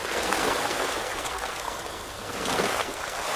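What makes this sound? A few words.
sea waves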